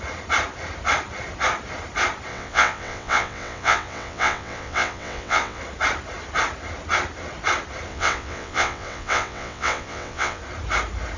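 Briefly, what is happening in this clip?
Breath of fire.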